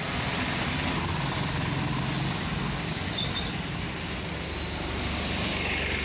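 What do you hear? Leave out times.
Street traffic in rain.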